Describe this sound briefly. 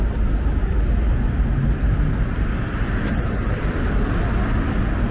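Night city street ambience: a steady low rumble of distant traffic.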